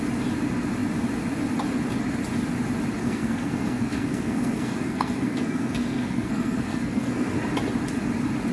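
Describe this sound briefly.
Commercial gas wok burner running with a steady low roar, with water running from the range tap.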